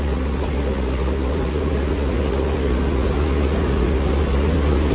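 Steady machine hum and hiss, like a running fan or ventilation unit, with a low rumble underneath and no distinct knocks, slowly growing a little louder.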